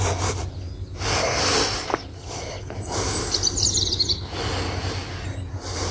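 Outdoor background noise that swells and fades, with a bird giving one short, quick chirping trill about halfway through.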